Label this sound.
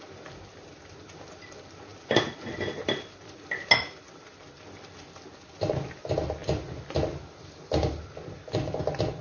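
spatula stirring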